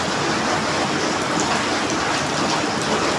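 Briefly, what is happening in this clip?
Steady rain falling on wet paving stones and puddles, with a few sharper drop hits now and then.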